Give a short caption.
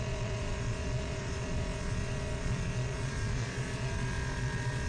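Electric dog-grooming clippers running with a steady hum, shaving through a Shih Tzu's matted coat.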